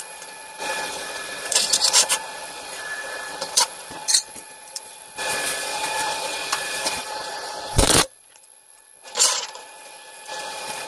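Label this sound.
bandsaw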